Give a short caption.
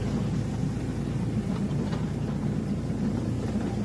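Small narrow-gauge tourist train running along its track, a steady rumble of wheels on rail, heard from inside its open-sided car.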